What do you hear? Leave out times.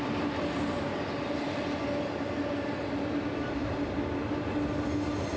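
Double-stack container cars of a freight train rolling past: a steady rumble and clatter of steel wheels on the rails, with high-pitched wheel squeals a few times as the cars pass.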